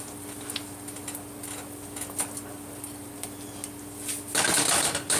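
Silicone spatula stirring thick porridge in a metal pot: a few faint taps, then about four and a half seconds in, a run of loud scraping and knocking against the pot. A steady low hum runs underneath.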